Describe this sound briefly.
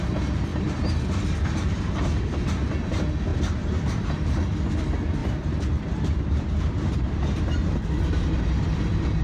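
Freight train passing: diesel locomotives running with a steady low rumble.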